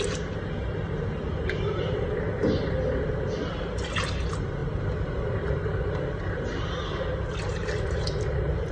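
Custard mix being poured little by little into hot milk in a pan and stirred in with a spoon: faint liquid sloshing and a few light scrapes and taps of the spoon against the pan, over a steady low hiss.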